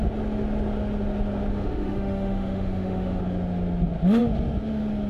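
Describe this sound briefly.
2020 Porsche 718 Spyder's naturally aspirated 4.0-litre flat-six with sports exhaust, running under light load with the revs slowly falling.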